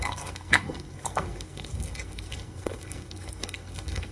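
A person chewing food close to the microphone: irregular small mouth clicks, one louder than the rest about a second in.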